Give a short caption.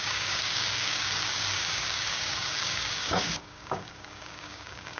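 Chopped onions frying in hot oil in a nonstick pan.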